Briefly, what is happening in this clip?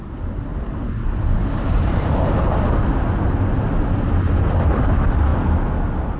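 A small kei car passing close by and driving away down the street.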